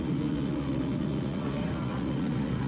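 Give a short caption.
Crickets chirping in steady, rapid pulsing trills at two pitches, one higher than the other, over a low background hum.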